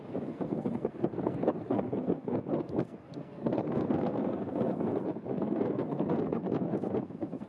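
Wind buffeting the microphone over a rushing wash of ice and water falling beneath a glacier ice arch into the lake, with many short cracks and splashes and a brief lull about two and a half seconds in.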